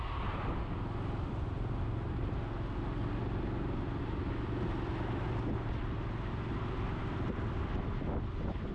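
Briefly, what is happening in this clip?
Honda Super Cub C125's small air-cooled single-cylinder four-stroke engine and exhaust running as the bike rides at low street speed, with wind on the helmet-mounted microphone.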